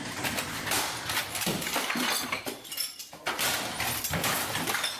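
A rapid run of bangs, knocks and clatters as things are struck and knocked about, with some clinking among them.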